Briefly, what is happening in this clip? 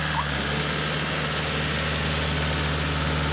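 Engine running at steady revs while barley is augered into a road-train trailer.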